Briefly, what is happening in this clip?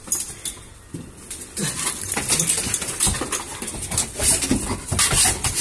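Dogs whining, yelping and barking in excited greeting.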